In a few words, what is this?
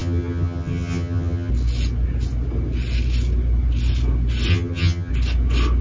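razor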